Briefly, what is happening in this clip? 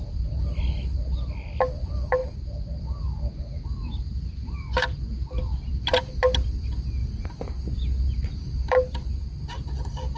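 Steady high-pitched insect drone over a low rumble.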